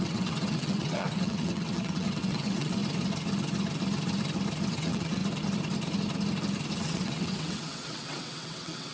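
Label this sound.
car engine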